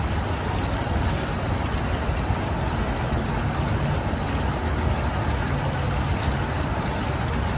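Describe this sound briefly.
Bubbler-style fountain jet gushing up and splashing back into its pool.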